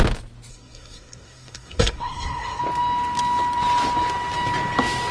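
Two car doors slam shut about two seconds apart, the rear door and then the driver's door. After the second slam a steady high tone starts up inside the car over a low rushing noise, with a small click near the end.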